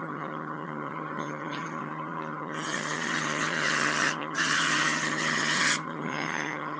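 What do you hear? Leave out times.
Bristle paintbrush scrubbing oil paint onto a canvas.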